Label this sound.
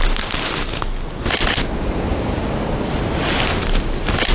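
footsteps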